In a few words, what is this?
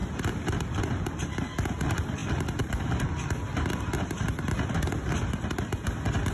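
fireworks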